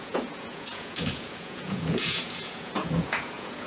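Small plastic toy scoops and pieces handled on a tabletop: a few light clicks and knocks, with a louder rustling scrape about two seconds in.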